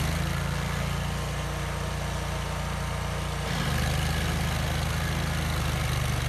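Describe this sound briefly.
Vermeer stump grinder's engine running steadily under load as its cutter wheel grinds into a stump, the engine note shifting slightly now and then.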